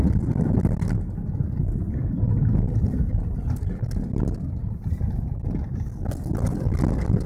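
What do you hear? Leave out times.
Car driving along an unpaved dirt road, heard from inside the cabin: a steady low rumble of tyres and engine, with light clicks and rattles throughout.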